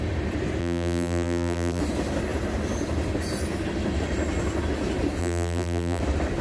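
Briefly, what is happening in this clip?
Freight cars of an Iowa Interstate mixed freight train rolling past close by: a steady, loud rumble and clatter of steel wheels on rail.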